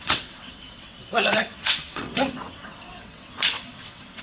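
A stick strikes a cow three times, about a second and a half apart, each blow a sharp crack. Brief voices come between the blows.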